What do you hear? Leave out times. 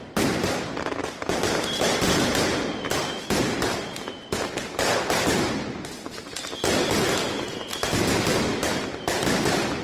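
Mascletà: a dense, unbroken barrage of ground-level firecrackers (masclets) banging in rapid strings, loud throughout.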